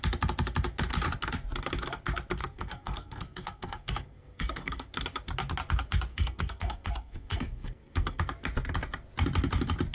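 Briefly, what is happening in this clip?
Fast continuous typing on a Lifesum 84-key tenkeyless mechanical keyboard with red linear switches.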